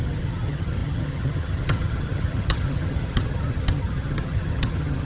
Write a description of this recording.
in the park, Childrens play area, traffic sound, Father and children playing basketball, Binaural recordings, Sony PCM D100+ Soundman OKM II